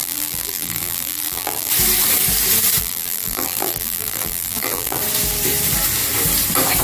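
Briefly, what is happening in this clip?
A metal spoon stirring and scraping coconut chutney around a hot non-stick pan, with a few sharp clinks of the spoon against the pan over a steady light sizzle from the tempering.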